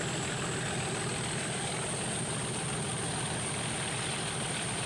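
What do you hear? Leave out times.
Class 37 diesel locomotive 37714's English Electric V12 engine working hard, heard from the open window of the coach behind it.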